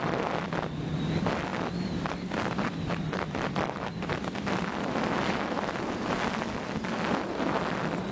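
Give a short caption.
Wind rushing over the on-board camera of an Easy Glider Pro electric RC glider in flight.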